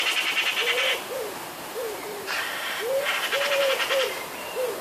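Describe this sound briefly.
Bird calls: soft, low cooing notes repeated in short phrases of three to five.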